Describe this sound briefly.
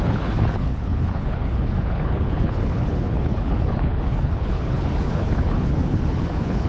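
Skiing fast down a steep piste.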